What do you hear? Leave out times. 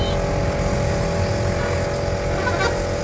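Air spray-paint gun hissing steadily as it sprays, over the steady hum of the air compressor that feeds it.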